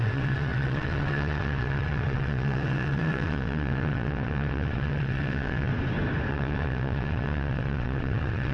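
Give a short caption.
Snowmobile engine running steadily while the sled cruises along a packed snow trail, heard from on board. Its pitch wavers a little with the throttle, and a steady high whine runs alongside.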